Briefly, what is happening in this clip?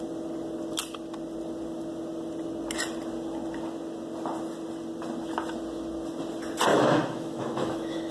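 Scattered, irregular clicks and knocks of a kitchen knife and dishes being handled during food preparation, over a steady electrical hum.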